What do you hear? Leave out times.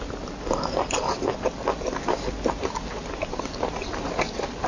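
Close-miked biting and chewing of a curled ring sausage: a dense, irregular run of short sharp mouth clicks and bites.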